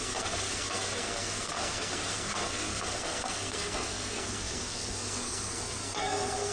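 Garlic paste frying in ghee with a soft, steady sizzle in an aluminium kadhai, stirred and scraped now and then with a plastic spatula, to cook out the garlic's raw taste. A short ringing knock near the end.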